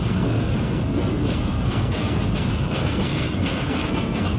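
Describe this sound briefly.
A train running steadily, heard from aboard: a constant low rumble of wheels on rail with irregular clicks and knocks from the wheels over rail joints as it crosses a bridge.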